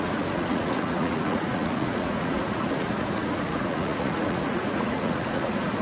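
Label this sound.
stream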